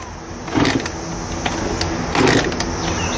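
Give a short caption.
Honda CR85 two-stroke dirt bike being kick-started after a full engine rebuild, without catching.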